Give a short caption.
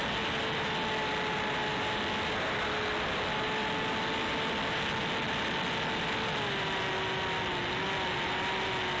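Electric motor and propeller of an XK DHC-2 A600 RC plane running, heard from a camera mounted on the plane, with a steady tone over loud wind rush on the microphone.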